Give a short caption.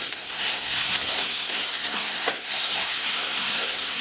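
Sliced garlic sizzling in hot oil in a metal karahi. The sizzle starts suddenly as the garlic is tipped in and keeps up a steady hiss.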